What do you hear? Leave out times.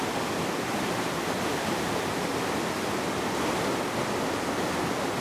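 Rushing water of a rocky stream, a steady, even rush with no break.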